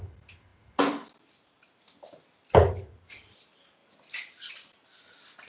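Darts striking a bristle dartboard: four sharp thuds spaced one to three seconds apart, picked up over a video call.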